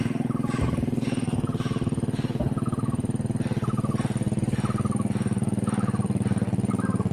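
An engine running steadily at idle with an even, unchanging hum, with short chirping calls repeating about every second over it.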